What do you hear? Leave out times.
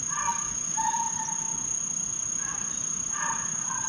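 Steady high-pitched chorus of crickets.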